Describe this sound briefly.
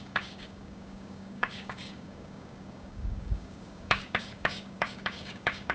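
Chalk tapping and scratching on a chalkboard as an equation is written: a few scattered faint taps.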